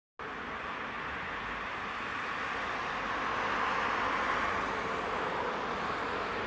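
Steady hiss of outdoor traffic and rail noise as a tram approaches along its track, cutting in abruptly just under half a second in after silence and swelling slightly midway.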